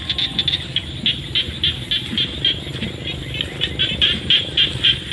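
Frogs calling: a chorus of short, high, repeated calls about three a second, growing louder in the last two seconds, over a steady low rumble.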